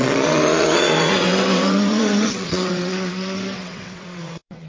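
BMW E30 rally car's engine at high revs as it comes past, the pitch climbing for about two and a half seconds, then dropping sharply and fading away. The sound cuts off abruptly near the end.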